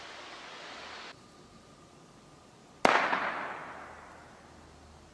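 A single gunshot about two and a half seconds in, its report echoing and dying away over about two seconds.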